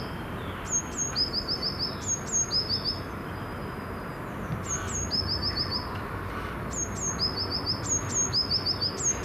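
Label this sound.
songbird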